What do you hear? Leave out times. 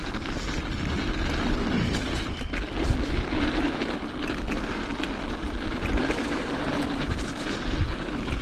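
Mountain bike rolling fast down a dirt flow trail: a steady rush of wind buffeting the microphone over the hum of knobby tyres on dirt, with scattered knocks and rattles from the bike over bumps.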